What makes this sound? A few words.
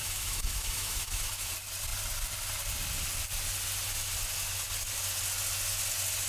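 car engine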